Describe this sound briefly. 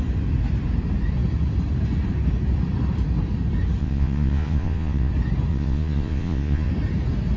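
Freight train of tank cars and covered hopper cars rolling past close by: a loud, steady rumble of steel wheels on rail.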